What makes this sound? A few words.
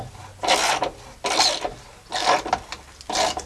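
ratchet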